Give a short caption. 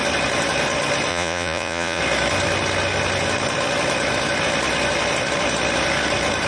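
Diesel engines of excavators at a building demolition, running steadily.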